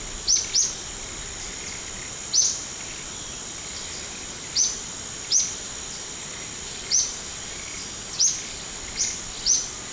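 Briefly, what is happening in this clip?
Forest ambience.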